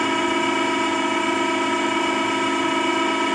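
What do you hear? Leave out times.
Hydraulic power unit of a Schiavi HFBs 50-25 press brake, its electric motor and pump running unloaded with a steady whine made of several even tones that hold unchanged throughout.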